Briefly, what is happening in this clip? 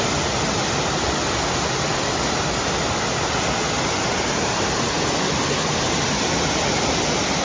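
Rushing whitewater of the Sinks, a cascade on the Little River, pouring over boulders as a steady hiss.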